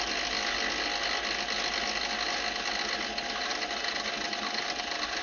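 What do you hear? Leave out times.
Mini lathe running with a steady whine of motor and gears, several tones held level throughout, as the tool bit cuts a bevel into the fin grooves of a Stirling engine power cylinder, dry without coolant.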